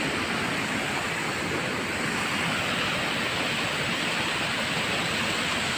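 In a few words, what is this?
waterfall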